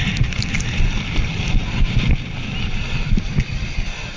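Mountain bike rolling fast over a rough dirt and wood-chip trail, with wind buffeting the microphone and the bike knocking and rattling over bumps, the hardest jolts about two seconds in.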